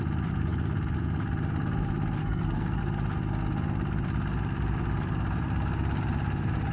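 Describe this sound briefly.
Two-wheel walking tractor's single-cylinder diesel engine chugging steadily under load as it drags a trailer of rice sacks through sticky mud.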